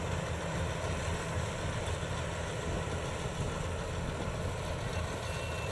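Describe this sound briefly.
Iseki rice combine harvester running steadily, its diesel engine and threshing gear making a constant low drone.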